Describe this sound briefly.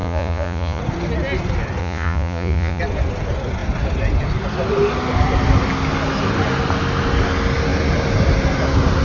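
Low rumble with faint background voices.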